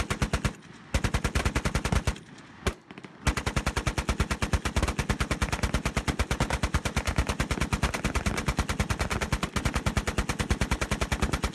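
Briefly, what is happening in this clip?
Browning 1919A4 belt-fed machine gun firing full-auto: a few short bursts.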